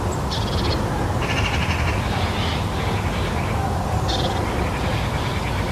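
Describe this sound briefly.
Outdoor ambience of birds calling in short chirps and trills over a steady low rumble.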